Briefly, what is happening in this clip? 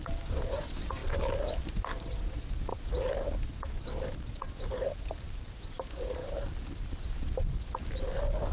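Wooden spoon stirring a thin cream, milk and corn-grits mixture in a cast-iron cauldron.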